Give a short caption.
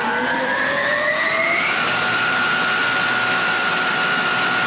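Roller coaster's electric drive motor in the station whining as it spins up.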